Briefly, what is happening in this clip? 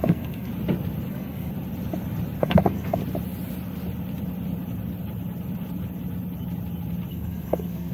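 Car driving on rain-wet city streets: a steady low rumble of road and engine, with a few short, louder knocks and rattles now and then.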